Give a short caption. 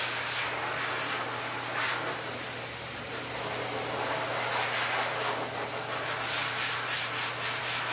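High-velocity pet dryer blowing through its hose and nozzle.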